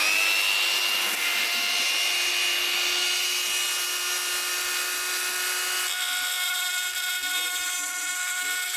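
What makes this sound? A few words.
rotary tool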